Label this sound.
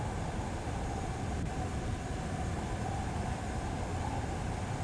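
boat engine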